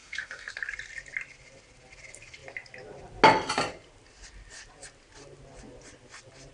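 Water poured from a steel vessel into a plastic tea strainer to rinse the grains left in it, with faint drips and small clinks. There is a brief louder noise about three seconds in.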